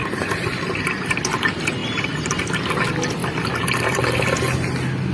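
Cold water running fast from the inlet pipe into a solar water heater's small float-valve inlet tank as it fills: a steady hiss with many small ticks of water.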